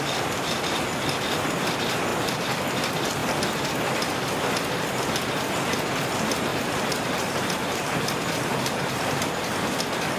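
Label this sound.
power loom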